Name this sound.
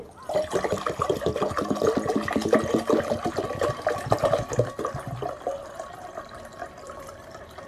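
pouring water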